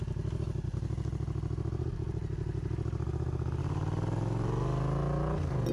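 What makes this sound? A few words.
motorcycle engine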